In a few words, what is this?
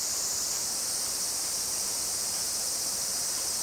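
cricket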